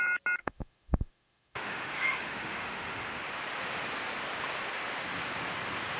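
A telephone off-hook warning tone sounds briefly, followed by a few sharp clicks. At just under one and a half seconds in, the sound switches abruptly to a steady wash of ocean surf and wind.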